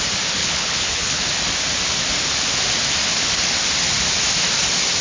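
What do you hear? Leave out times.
Waterfall rushing.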